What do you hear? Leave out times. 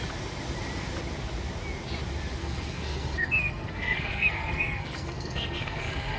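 Small birds chirping in short, scattered calls over a steady low outdoor rumble.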